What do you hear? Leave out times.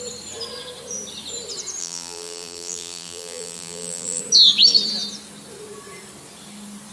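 Birdsong from a nature-sounds track.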